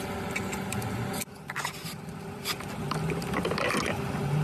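Ratchet wrench clicking and small metal tool sounds as engine-bay bolts are loosened and pulled out, over a steady low background hum.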